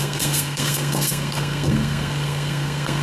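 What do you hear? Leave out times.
Tarot deck shuffled by hand.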